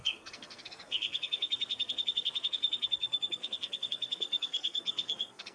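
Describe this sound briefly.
Recorded songbirds singing rapid, rolling high trills and short chattering phrases over a steady hiss of flowing water.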